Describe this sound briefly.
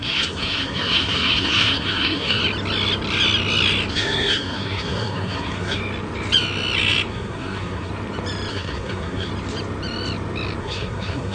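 Wild birds calling outdoors.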